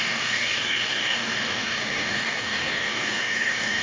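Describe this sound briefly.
Bandsaw ripping through a cherry board, a steady whining rasp of the blade in the wood.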